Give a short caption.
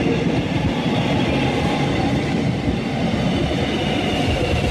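Melbourne X'Trapolis electric suburban train running through the station past the platform.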